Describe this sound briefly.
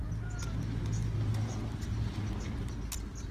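Light clicks and knocks of PVC pipe and fittings being handled and worked with a hand tool.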